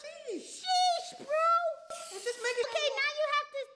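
High-pitched voices talking, with a short spray hiss from an aerosol can about halfway through.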